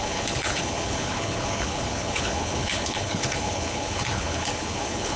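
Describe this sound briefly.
Scientific calculator keys being pressed.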